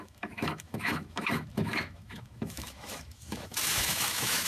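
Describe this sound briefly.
Small clicks and scrapes of hands on the plastic water-fill cap of a water chiller's tank.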